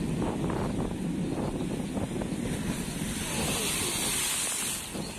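Bono tidal bore surging past a riverbank: a steady rush of churning muddy water. A little past midway a wave breaks over the bank and throws up spray, a hissing splash lasting about a second and a half.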